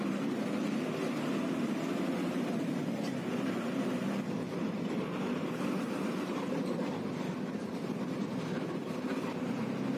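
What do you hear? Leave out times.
Diesel engine of an MSRTC bus running, heard from inside the cabin over steady road noise.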